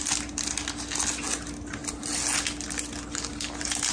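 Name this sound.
foil wrapper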